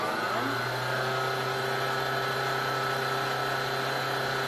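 Stand mixer with a balloon whisk switching on and spinning up to high speed, its motor whine rising over the first half second, then running steadily while it beats egg whites into a stiff meringue.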